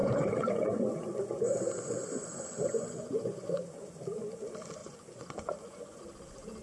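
Underwater bubbling and gurgling, typical of a scuba diver's exhaled bubbles picked up by the camera. It is loudest just after the start and fades away over the following seconds. A single sharp click comes about five and a half seconds in.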